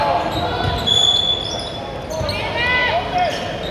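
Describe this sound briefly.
Basketball game in a gym: a basketball bouncing on the hardwood floor amid voices of players and spectators, echoing in the large hall.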